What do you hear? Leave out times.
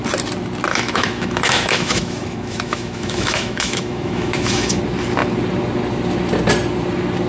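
Microwave oven keypad beeping several times as buttons are pressed.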